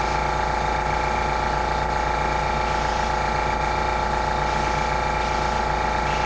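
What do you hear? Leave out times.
Airbrush compressor running steadily, a hum of several held tones.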